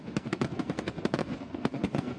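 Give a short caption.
Aerial firework shells bursting: a few faint pops.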